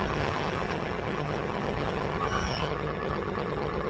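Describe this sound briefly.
Engine of a tracked armoured personnel carrier running steadily, loud and even.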